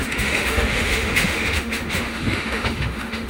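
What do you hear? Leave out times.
A vehicle-recovery rig pulling a submerged truck out of a lake on a tow line.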